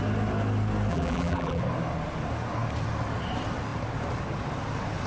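A motor vehicle engine running steadily, cutting out about one and a half seconds in. After that there is a steady rushing noise as a pack of racing cyclists sweeps past.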